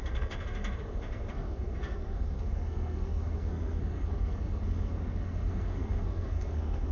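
Steady low rumble of road and engine noise inside a car's cabin while driving at moderate speed.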